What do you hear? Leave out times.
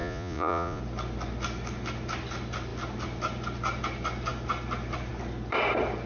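Kitchen knife finely chopping shiso (oba) leaves on a wooden cutting board: a run of quick, light taps of the blade on the board, with two louder knocks.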